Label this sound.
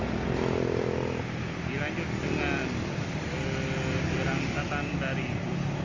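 road traffic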